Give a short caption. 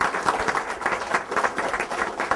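Audience applauding.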